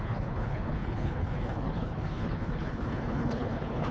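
Steady low rumble of wind buffeting the microphone, with road traffic noise underneath.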